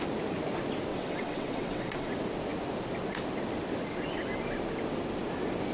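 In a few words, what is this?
ambience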